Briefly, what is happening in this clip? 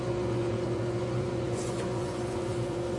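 Wood lathe running at a steady speed with a pen blank spinning on it: a constant motor hum with a clear whine. A few faint ticks and scratchy sounds come over it now and then.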